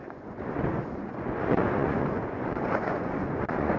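Wind rushing over the microphone together with the hiss of skis sliding on snow during a downhill run, building up over the first second as the skier gathers speed.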